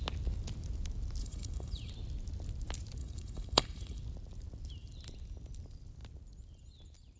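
Wood fire in a fireplace crackling, with scattered pops over a low rumble and one sharper pop about three and a half seconds in. A few short high chirps sound now and then, and everything fades out near the end.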